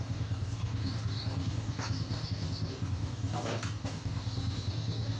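A steady low engine hum, like a small engine idling, throughout. About three and a half seconds in comes a short clatter of boxes being handled into a bag, and a few faint bird chirps sound over the hum.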